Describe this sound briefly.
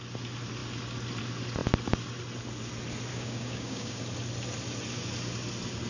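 Reef aquarium equipment running: a steady low electrical hum from the pump, with water bubbling and trickling through the tank.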